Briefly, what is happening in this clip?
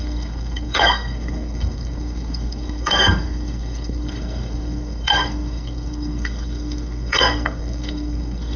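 Kitchenware clinking as hot caramel is portioned into flan moulds.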